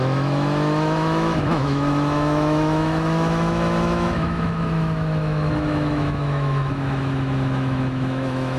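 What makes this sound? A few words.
motorcycle engine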